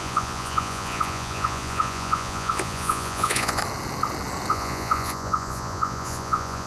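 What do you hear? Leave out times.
Steady animal chirping.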